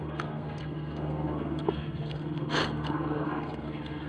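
A small engine running steadily at an even pitch, with a few light clicks and one brief louder noise a little past the middle.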